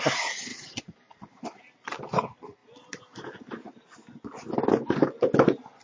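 Cardboard shipping case being handled and lifted off the boxes packed inside it. There is a scrape of cardboard in the first second, scattered rubs and knocks, and a denser run of rustling and knocking near the end.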